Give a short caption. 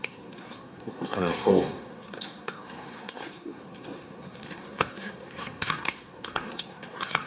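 Table knife and spoon clinking and scraping against a large grilled clam's shell and ceramic bowls as the clam meat is cut in its shell.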